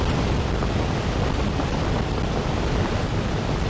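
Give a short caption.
Subsonic wind tunnel running with air moving at about 40 mph: a steady rushing noise of fan and airflow, heaviest in the low end.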